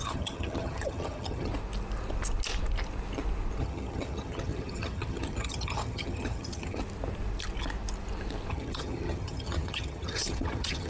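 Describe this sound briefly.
A man chewing and biting with his mouth close to the microphone as he eats rice and fish by hand, with scattered sharp clicks and crunches.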